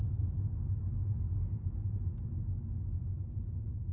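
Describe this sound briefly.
Road and engine rumble heard from inside a moving car.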